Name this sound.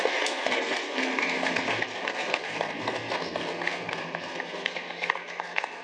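crowd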